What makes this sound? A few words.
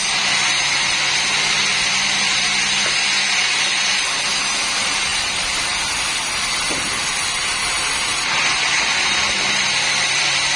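sawmill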